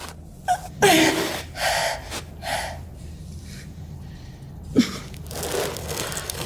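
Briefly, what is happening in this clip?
A young woman panting and gasping in pain, short sharp breaths in quick succession.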